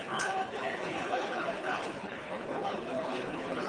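Indistinct chatter of several people talking and calling over one another, with a brief sharp sound about half a second in.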